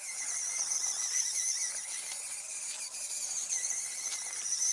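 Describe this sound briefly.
WPL D12 RC mini pickup truck's electric motor and gearbox whining, the high-pitched whine rising and falling with the throttle, with scattered crackles from dry leaves under the tyres.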